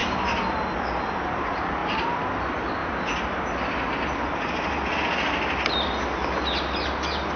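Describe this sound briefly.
Open-air ambience.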